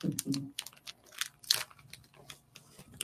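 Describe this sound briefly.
Scattered light clicks and taps of small plastic model-kit parts being handled on a desk.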